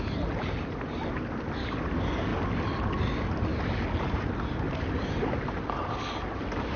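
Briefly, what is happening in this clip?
Steady wind and sea noise on a sailboat out on open water, with small splashes of water against the hull.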